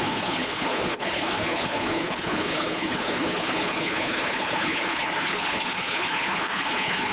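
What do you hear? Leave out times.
Snack extruder and roller forming-and-cutting machine of a fried-snack production line running: a steady machine noise with a constant whine.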